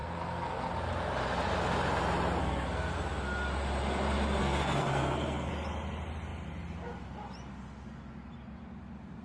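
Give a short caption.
Vintage diesel trucks driving past one after another, each engine note swelling as it nears and fading as it goes.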